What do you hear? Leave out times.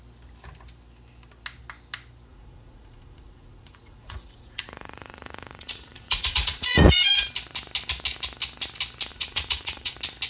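Crash-damaged DJI Phantom 3 camera gimbal powering up and chattering.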